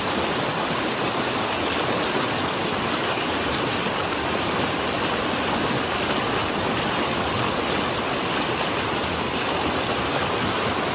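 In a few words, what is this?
creek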